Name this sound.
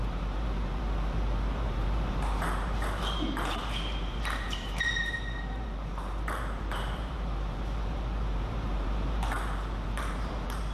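table tennis ball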